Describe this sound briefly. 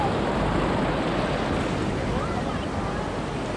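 Shallow beach surf washing and rushing in whitewater, with wind on the microphone and scattered distant children's calls and shouts.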